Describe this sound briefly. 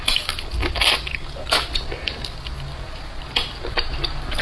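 Close-miked chewing and biting of spicy braised food with chopsticks: a dense, irregular run of wet mouth clicks, smacks and crunches.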